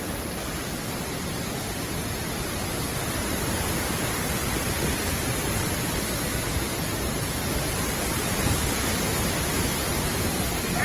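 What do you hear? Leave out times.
Bridal Veil Falls pouring onto the rocks at close range.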